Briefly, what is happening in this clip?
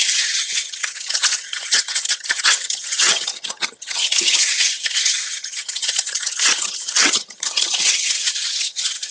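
Foil trading-card pack wrappers being torn open and crinkled by hand, a continual crackling rustle with many sharp crackles, along with the cards being handled.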